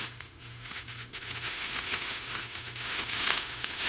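Plastic crinkling and rustling, on and off, as shopping bags and packaging are rummaged through by hand.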